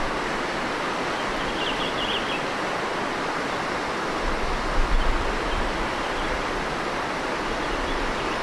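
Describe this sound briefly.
Steady outdoor rushing noise of wind.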